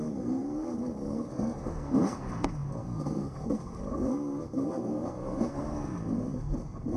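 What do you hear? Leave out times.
Off-road dirt bike engine revving hard through a trail, its pitch climbing and dropping again and again as the throttle is worked.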